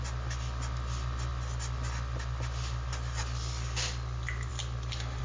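Felt-tip marker scratching faintly on paper as a word is written, with a few small taps, over a steady low hum.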